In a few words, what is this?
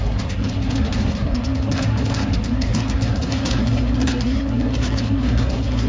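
engine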